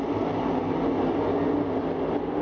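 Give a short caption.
A pack of NASCAR Cup Series stock cars running at full speed around the track, their V8 engines blending into one loud drone.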